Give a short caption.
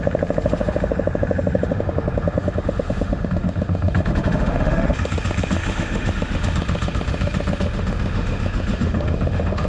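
Fishing boat's engine running steadily under men's voices.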